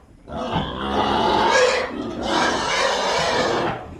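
Hungry pigs squealing in long, loud screams of about a second and a half each, with short breaks between them: the noise they make when they want feeding.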